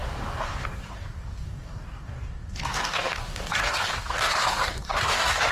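Shallow seawater splashing and sloshing as hands stir it, in irregular bursts that start about two and a half seconds in; before that, a faint low rumble and quieter water.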